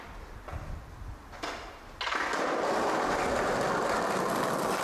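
Skateboard wheels rolling over concrete paving slabs: a sharp clack about two seconds in, then a steady, loud rolling rumble.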